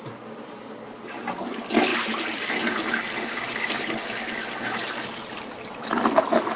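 A 2007 Crane Plumbing Elite tank toilet flushing: a click of the handle about one and a half seconds in, then a loud rush of water swirling down the bowl, with a louder, choppier burst near the end before the flow drops away.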